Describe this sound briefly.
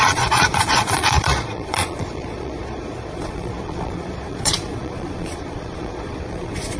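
Cucumber being grated on a metal hand grater over a glass bowl.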